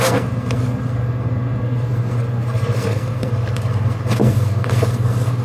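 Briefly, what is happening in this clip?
A few scattered knocks and a brief rustle over a steady low hum: a person settling in an office chair and handling a paperback book.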